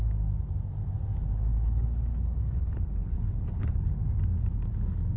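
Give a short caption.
Car cabin sound: a steady low hum while the car waits at a red light.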